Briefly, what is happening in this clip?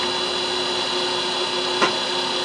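Steady electrical hum made of several constant tones, low and high, over a faint hiss, with a few faint clicks.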